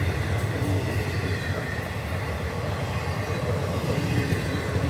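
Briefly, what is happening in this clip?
Florida East Coast Railway intermodal freight train rolling past at speed: a steady rumble of steel wheels on rail.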